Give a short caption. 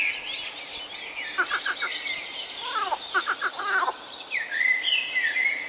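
A chorus of wild animal calls, many overlapping: rapid chattering trains of pulses that fall in pitch, repeated over and over. A faint steady hum lies underneath.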